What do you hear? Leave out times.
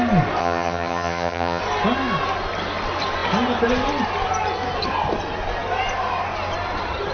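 Basketball dribbled on a gym court floor, with people's voices in the hall.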